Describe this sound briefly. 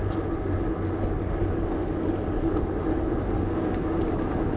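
Mountain bike rolling on a paved path.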